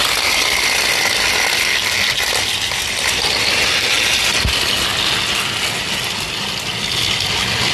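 Battery-powered toy train engines running on plastic track: a steady whirring of small motors and gears, with a few clicks along the way.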